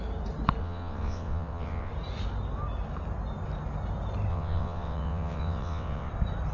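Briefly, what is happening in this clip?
Birds calling over a low, steady outdoor rumble.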